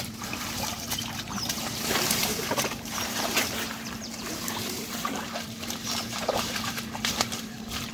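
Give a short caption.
Hands splashing and sloshing in shallow muddy water while groping for fish, with irregular splashes and water dribbling off, over a steady hum.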